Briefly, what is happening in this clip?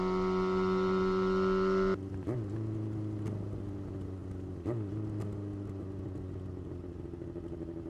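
Kawasaki Ninja ZX-6R's inline-four engine with an aftermarket exhaust, riding in traffic: the revs rise and fall gently several times with throttle roll-offs and pick-ups.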